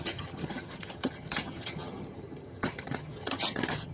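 Packing tape being picked at, cut and peeled off a polystyrene foam shipping box: scattered short crackles and scrapes, several in quick succession near the end.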